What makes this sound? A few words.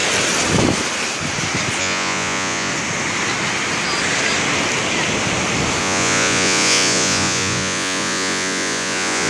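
ocean surf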